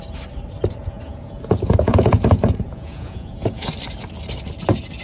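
Cookware being handled: a dense run of clattering knocks about one and a half seconds in, lasting about a second, with a few single sharp clicks before and after.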